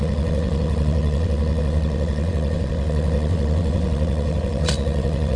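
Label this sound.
boat engine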